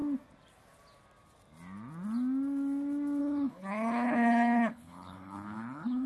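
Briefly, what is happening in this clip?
Aussie Red dairy cows mooing.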